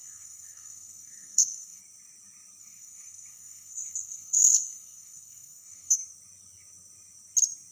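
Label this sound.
hanging parrot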